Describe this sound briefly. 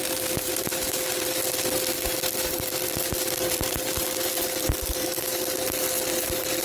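Stick (shielded metal arc) welding on a vertical-up fill pass: the electrode's arc crackles and hisses steadily with occasional sharp pops, over a steady hum.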